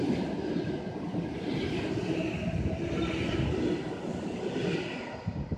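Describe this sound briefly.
ED4M electric multiple unit running close past along the platform: wheel rumble and clickety-clack over the rail joints with a steady motor hum.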